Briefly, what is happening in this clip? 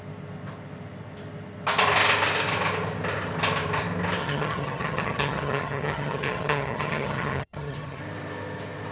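Electric juicer running on fresh oranges, its motor humming steadily as orange pieces are pressed and juice runs out.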